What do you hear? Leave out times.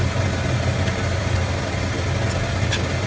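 Shredded potato balls sizzling in hot oil in a frying pan, an even frying hiss over a low steady hum.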